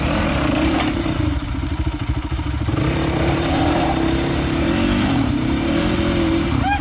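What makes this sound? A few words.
dirt bike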